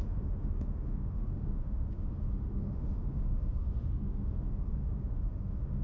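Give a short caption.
Car driving, heard from inside the cabin: a steady low rumble of engine and tyres on the road.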